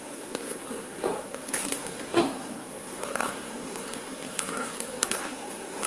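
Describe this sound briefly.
Wooden spoon stirring a thick, thickening chocolate pudding mixture in a stainless steel pot: faint, irregular squelching and scraping, with a few short knocks of the spoon against the pot.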